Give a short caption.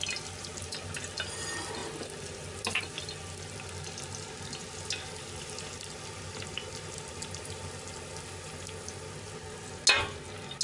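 Garlic frying in hot olive oil in a tilted stainless-steel pot over a gas flame: a steady sizzle with small crackles and pops.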